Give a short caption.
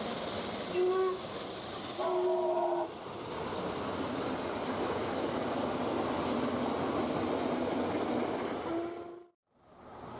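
ČSD class 477 steam locomotive approaching with its train, its running noise growing louder.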